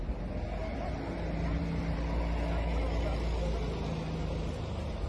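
Road traffic: a motor vehicle's engine hum and low rumble going past close by, swelling through the middle and easing off near the end.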